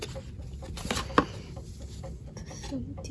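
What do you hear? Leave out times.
Cardboard album box and paper inserts being handled: soft scrapes, taps and rustles as a lid is lifted and sheets and a CD tray are moved about.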